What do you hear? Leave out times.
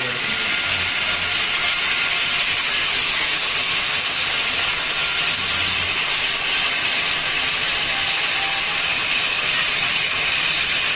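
Steady sizzling hiss of chicken pakodi deep-frying in hot oil.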